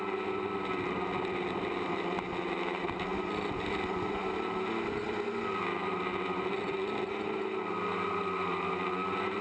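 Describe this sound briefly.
A tricopter's electric motors and propellers making a steady whine, heard from the camera on board the craft. Their pitch wavers up and down several times as the craft flies.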